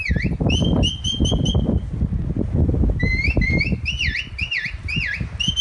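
Shepherd's whistle commands to a working sheepdog. A dipping swoop is followed by a run of quick notes on one pitch, then several dipping swoops in a row, and another run of quick notes near the end. Wind rumbles on the microphone underneath.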